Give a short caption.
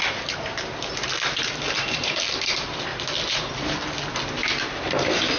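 Close-up eating sounds: the crispy breaded coating of fried chicken crackling as gloved hands pull it apart, with chewing, in irregular clicks and crunches.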